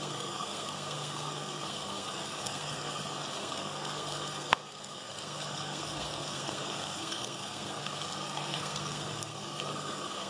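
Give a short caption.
Onion and tomato frying in oil in a metal pot, a steady sizzle.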